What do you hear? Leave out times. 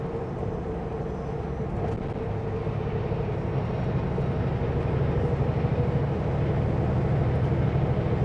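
Kenworth W900L semi truck's diesel engine pulling steadily at road speed, a low drone with a faint high whine.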